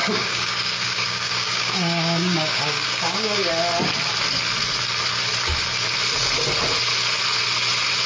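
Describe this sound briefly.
Green beans and other vegetables sizzling in a hot pot over onion, garlic and chicharron, a steady frying hiss, with a few sharp knocks from stirring and adding vegetables.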